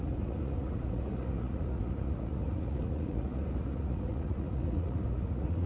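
Steady low road rumble and tyre noise heard inside a vehicle's cabin cruising at highway speed.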